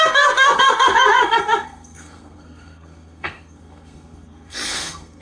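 A person laughing hard in a quick run of high-pitched 'ha-ha' pulses that slide down in pitch over about two seconds, followed by a short breathy snicker and a few light knocks.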